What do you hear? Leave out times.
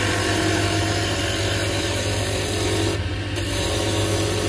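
Draper WTL330A mini wood lathe running with a steady motor hum while a hand-held gouge cuts a spinning spindle of cherry plum, a continuous scraping of tool on wood.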